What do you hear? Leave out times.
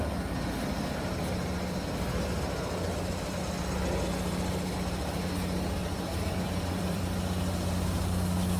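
Hybrid electric road train moving slowly past: a steady low drone from its drive.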